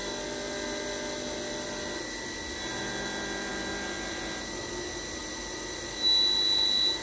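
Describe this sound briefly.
CNC vertical machining center's spindle and end mill cutting during a finishing pass on a metal dome-shaped core, a steady machine hum with several fixed tones.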